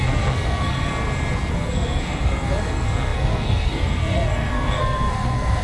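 Distant E-Flite Apprentice RC airplane's electric motor whining overhead as a thin, steady, high tone that drifts slightly in pitch, with wind rumble on the microphone.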